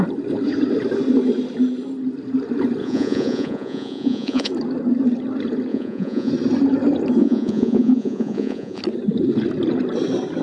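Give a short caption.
Underwater scuba ambience.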